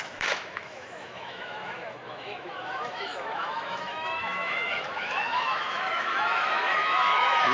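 A starter's gun fires once about half a second in, starting a sprint race. Spectators then shout and cheer, growing steadily louder as the runners come down the track.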